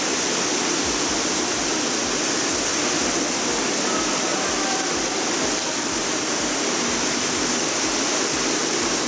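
Spring water flowing through a rock tunnel, a steady, unbroken rushing noise.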